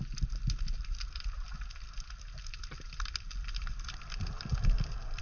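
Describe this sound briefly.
Underwater sound picked up by a diver's camera: a low rumble of moving water with a fine crackle of clicks.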